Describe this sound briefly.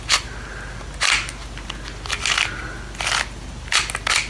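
Stickerless Square-1 puzzle being turned by hand: a few scattered plastic clicks as its layers snap round.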